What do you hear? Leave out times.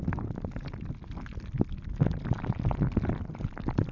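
Close-up ASMR hand sounds: palms and fingers moving and rubbing right at a handheld stereo recorder's microphones, giving a continuous run of soft, irregular crackles.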